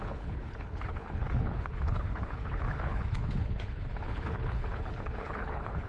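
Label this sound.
bicycle riding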